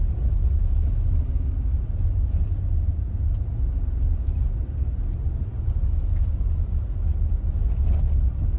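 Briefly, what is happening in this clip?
Car driving on an unpaved mountain road, heard from inside the cabin.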